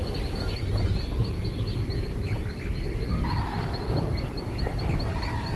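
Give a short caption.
Wild animal calls and chirps over a steady low rumble.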